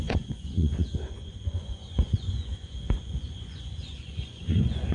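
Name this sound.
songbird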